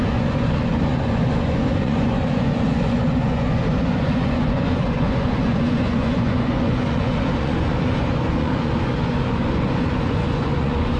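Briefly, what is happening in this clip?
Self-propelled forage harvester chopping maize, its engine and cutting gear running in a steady, even drone with a held low hum.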